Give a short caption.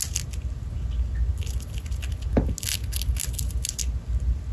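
Hybrid dwarf hamster nibbling a puffed treat.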